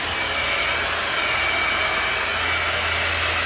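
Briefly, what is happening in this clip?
Handheld hair dryer blowing on wet hair.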